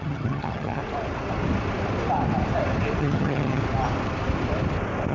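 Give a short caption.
Indistinct conversation heard from a distance over a steady low rumble of a running vehicle engine.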